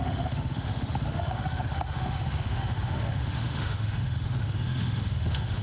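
Single-cylinder Honda motorcycle engine of a tricycle running steadily while riding, heard from inside the sidecar as a dense, even low rumble.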